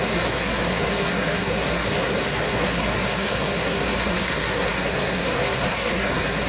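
Steady hiss with a low hum and no distinct knocks or impacts.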